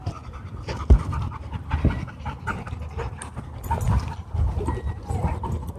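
Dogs panting as they run and play, with a single sharp thump about a second in.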